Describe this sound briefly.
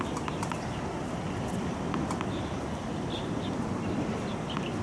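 Sharp knocks of tennis balls bouncing on a hard court.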